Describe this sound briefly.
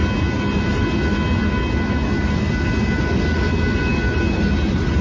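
Freight train of covered hopper cars rolling steadily past a grade crossing: a continuous rumble and rattle of wheels on rail. A steady high ringing runs over it, from the crossing signal's bell.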